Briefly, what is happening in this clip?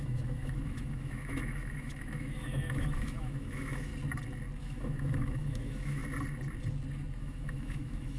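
Twin Suzuki outboard motors running steadily under way, a continuous low rumble mixed with the wash of the boat's wake.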